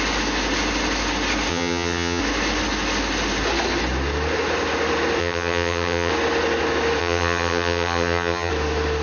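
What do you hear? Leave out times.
Volvo EC210D crawler excavator's diesel engine running steadily with a hum.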